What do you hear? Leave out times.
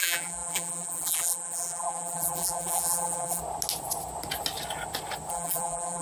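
Hard plastic makeup packaging (lipstick tubes and caps) handled and clicked: sharp clicks and taps.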